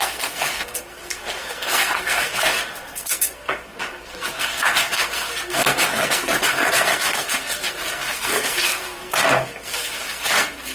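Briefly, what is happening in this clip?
Yellow padded mailer envelope being cut and torn open by hand, with paper crackling and rustling and many small clicks.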